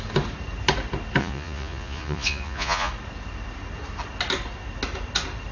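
Scattered light clicks and knocks, a few a second, from the metal and plastic parts of a hand-pushed rotary seed planter being handled and fitted during assembly, with a brief high squeak near the end.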